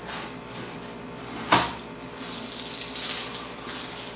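Cardboard mailer envelope being slit open and handled: scraping and paper rustling, one sharp snap just under two seconds in, then rustling as the cardboard contents are slid out.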